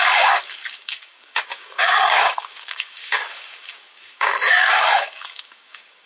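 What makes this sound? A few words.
stirring spoon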